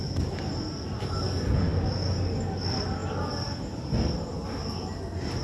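Steady high-pitched trilling of insects in the trees, pulsing slightly, with a few soft knocks, the sharpest about half a second in.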